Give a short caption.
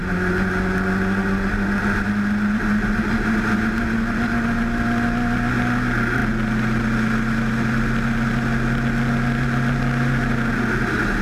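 Race car engine heard from the cockpit, running hard.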